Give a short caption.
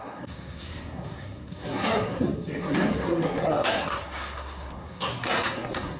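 Rifle shots on a range.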